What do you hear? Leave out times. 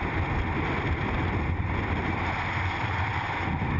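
Loud, steady rush of freefall airflow buffeting a GoPro action camera's microphone.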